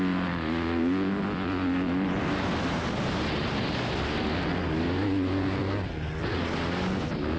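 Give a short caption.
Yamaha dirt bike engine revving hard, its pitch rising and falling over and over as the rider accelerates, shifts and backs off through the course, heard from a helmet-mounted camera with a constant rush of wind and noise.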